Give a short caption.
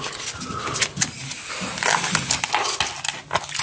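Cellophane shrink-wrap being torn and crinkled off a plastic DVD case: irregular crackles and small clicks throughout.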